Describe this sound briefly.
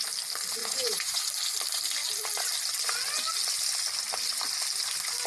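Chicken feet frying in hot oil in a steel kadai.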